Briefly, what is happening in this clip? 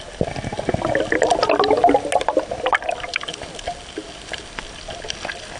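Underwater sound.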